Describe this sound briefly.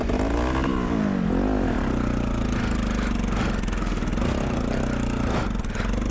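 Motorcycle engine running under load while riding over a sandy off-road track.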